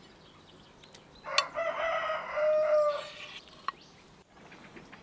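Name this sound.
rooster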